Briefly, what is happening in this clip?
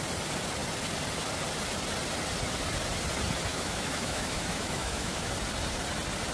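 Waterfall cascading over rock into a pool, a steady, even rush of water.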